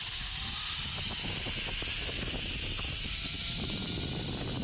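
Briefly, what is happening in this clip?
Zip line trolley running fast down a steel cable: a steady whir with a faint rising whine as it gains speed, under heavy wind buffeting on the camera microphone. It grows louder as the ride speeds up.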